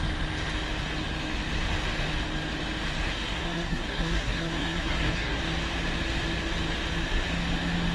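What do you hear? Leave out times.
Jet ski engine running steadily at speed, its hum unchanging, over the rush of wind on the microphone and churning water from the wake.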